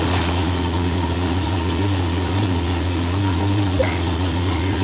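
Steady low hum with a light hiss, with a faint click about four seconds in.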